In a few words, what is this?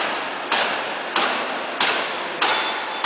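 forging hammer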